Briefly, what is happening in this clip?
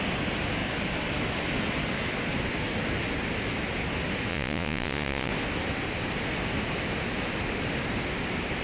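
Floodwater pouring through the open spillway gates of a dam and churning in white spray below: a loud, steady rush of falling water.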